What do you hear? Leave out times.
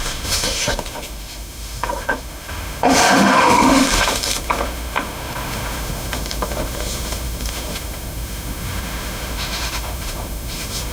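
A chef's knife slicing and chopping a raw onion on a wooden board.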